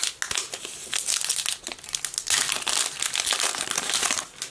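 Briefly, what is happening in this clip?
The foil wrapper of a 2020-21 Upper Deck Series 2 hockey card pack being torn open and crinkled.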